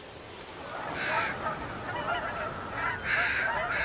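A large flock of geese calling in flight, with many overlapping honks that swell from about half a second in.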